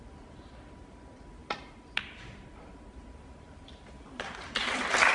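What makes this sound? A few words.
snooker shot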